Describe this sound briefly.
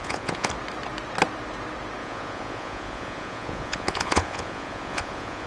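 Light clicks and knocks of a Sony NX5 camcorder being handled and set down on a workbench, over a steady background hiss.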